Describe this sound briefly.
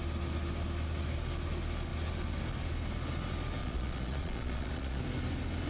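Volvo B7TL double-decker bus's six-cylinder diesel engine running steadily, a low rumble heard from inside the upper deck.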